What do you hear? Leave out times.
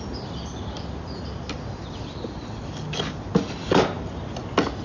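Small hammer nailing together a softwood bird box. It gives scattered single taps.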